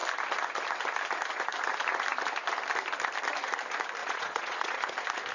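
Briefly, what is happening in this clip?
Audience applauding, a steady crowd of many hands clapping without pause, with some voices mixed in.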